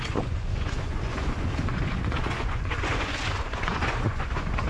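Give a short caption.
Wind buffeting the microphone with a heavy, constant rumble, over a downhill mountain bike rattling down rough trail: tyre noise on dirt and many short knocks from the bike.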